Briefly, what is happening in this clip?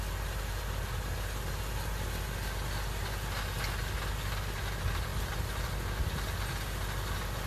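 Kubota L2501 compact tractor's three-cylinder diesel engine running steadily under load as its rear snowblower throws snow, a continuous drone.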